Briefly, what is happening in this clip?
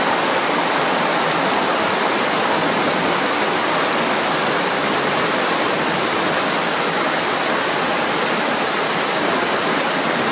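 Fountain water rushing steadily into a swirling vortex, a constant even wash of water noise.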